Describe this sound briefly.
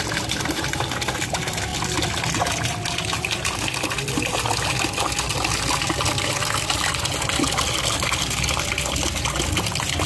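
Water from a small pipe fountain splashing steadily onto the surface of a koi pond, a constant gushing patter.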